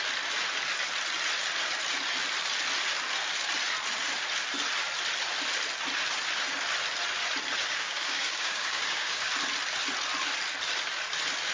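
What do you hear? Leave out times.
Many marbles rolling and clattering through a large clear-plastic marble run's tubes, spiral funnels and curved tracks: a steady, dense rattle of many small clicks.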